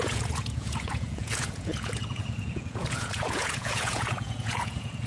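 Hands and arms sloshing and squelching in mud and shallow water among water hyacinth while groping for catfish, in short irregular splashes over a steady low rumble.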